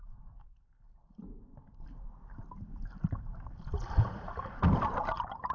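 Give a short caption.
Water gurgling and sloshing around an underwater camera near the surface, swelling and easing irregularly, with a few sharp clicks or knocks.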